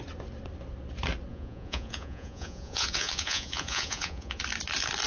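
Foil wrapper of a trading-card pack crinkling and tearing as it is pulled open, a dense crackle starting about two and a half seconds in. One light knock comes about halfway before it.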